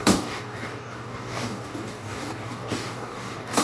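Handling noise as things are moved about below a counter: two sharp knocks, one just after the start and one near the end, with faint rustling between, over a steady low hum.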